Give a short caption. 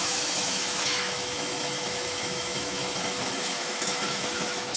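Blue Elephant 2131 ATC CNC wood router running.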